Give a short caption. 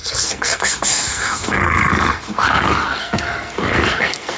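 Kitten play-fighting with a person's hand.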